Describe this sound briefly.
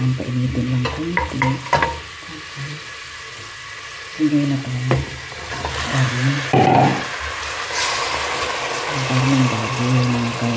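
Chopped onion frying in olive oil in a stainless steel pot, stirred with a wooden spoon that knocks and scrapes against the pot many times.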